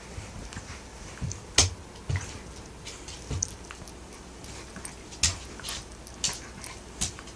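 Miniature Pinscher play-biting at a person's sleeve: irregular soft scuffles and sharp clicks, the sharpest about one and a half seconds in.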